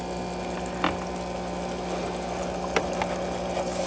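Small aquarium filter running in a fry container: a steady trickle of water over a low hum, with two faint clicks, about a second in and near three seconds.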